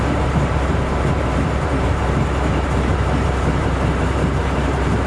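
TU2 narrow-gauge diesel locomotive's V12 diesel engine running steadily under way at slow speed, heard from inside the cab.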